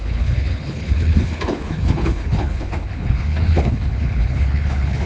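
Rollback tow truck's engine running under load, a deep rumble that comes up suddenly at the start and holds steady, with scattered knocks and creaks from the shed load on the bed.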